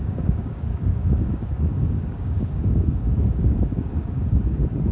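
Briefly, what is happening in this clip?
Steady low rushing noise that wavers slightly in level.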